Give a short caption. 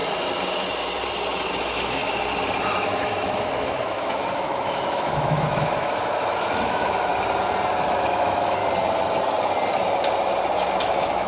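Radio-controlled scale construction machines running: a steady mechanical whine whose pitch wavers up and down.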